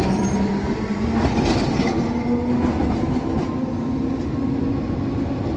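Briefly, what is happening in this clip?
Alexandria Raml electric tram cars running on their rails: steady rumble and clatter with clicks over the rail joints, and a low whine that climbs in pitch in steps.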